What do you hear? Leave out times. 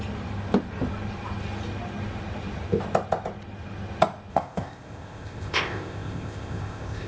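Kitchen knife work over a steady low hum.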